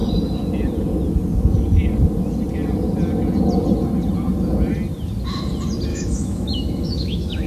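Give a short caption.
Outdoor background: a steady low rumble.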